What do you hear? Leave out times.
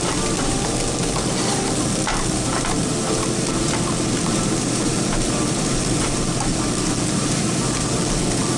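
Diced bell peppers and green onions sizzling in a nonstick frying pan while a wooden spoon stirs them, scraping and tapping against the pan now and then.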